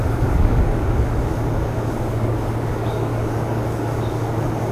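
Outdoor forest ambience: a steady low hum and rumble, with a gust of wind buffeting the microphone about half a second in, and a few short high bird chirps in the second half.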